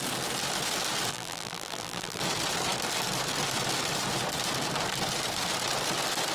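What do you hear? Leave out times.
Rain falling on a car's roof and windscreen, heard from inside the cabin while driving: a dense hiss with fine drop clicks.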